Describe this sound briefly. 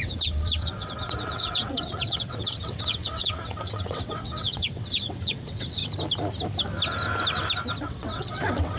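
Many baby chicks peeping in a continuous chorus of quick, high, falling peeps, with some lower, rapid calls mixed in now and then.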